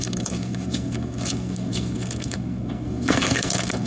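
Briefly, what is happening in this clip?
Thick white slime being kneaded, pressed and pulled apart by hand, giving sticky crackles, small clicks and pops.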